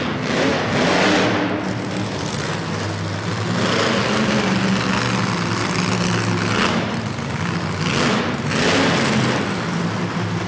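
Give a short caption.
Monster truck engine running loudly and revving in repeated surges.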